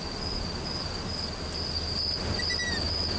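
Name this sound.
owl chick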